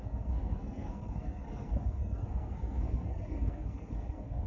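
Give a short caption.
Dodge A108 van cruising at road speed, heard from inside the cab: engine, tyre and wind noise as a steady, fluttering low rumble that sounds like gurgling water.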